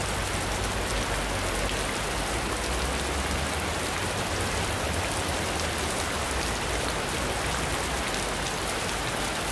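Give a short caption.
Steady rain: an even hiss with a fine patter of many small drops.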